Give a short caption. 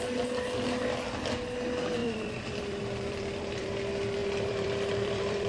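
Electric hand mixer running steadily, its beaters whisking chocolate cake batter in a plastic bowl.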